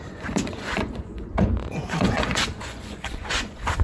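Hands working an MGB's vinyl packaway hood, pulling the fabric tight and fastening its clips to the car body: a string of irregular soft knocks and clicks, the sharpest about one and a half and two seconds in.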